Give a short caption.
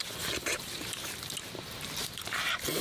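Hands rubbing chopped red chilli and seasoning into raw turtle meat: a rapid, irregular run of wet squishes and small clicks.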